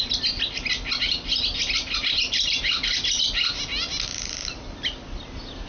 Sound effects > Animals
250427-15h57 Gergueil Bird
Subject : A bird in Gergueil Date YMD : 2025 04 27 15h57 Location : Gergueil France. Hardware : Zoom H5 stock XY capsule. Weather : Processing : Trimmed and Normalized in Audacity.
2025, Ambience, April, bird, Gergueil, H5, Outdoor, Rural, Spring, Village, XY, Zoom